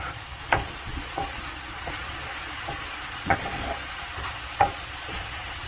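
Chicken liver frying in masala gravy on a tawa griddle, with a steady sizzling hiss and about six short knocks from a wooden spatula against the pan.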